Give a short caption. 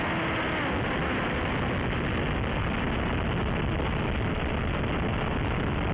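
Honda CBR1000RR's inline-four engine running at cruising speed on the road, under heavy wind noise on the bike-mounted microphone.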